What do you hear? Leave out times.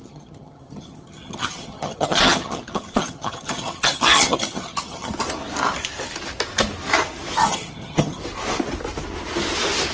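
Hands handling cardboard and plastic packaging while unboxing a laptop: irregular scraping and rustling with scattered sharp clicks and knocks.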